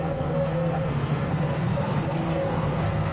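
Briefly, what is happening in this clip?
Engines of several racing vans lapping an oval track, a continuous drone of mixed engine noise, with indistinct voices over it.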